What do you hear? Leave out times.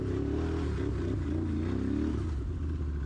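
Can-Am ATV engine running under way.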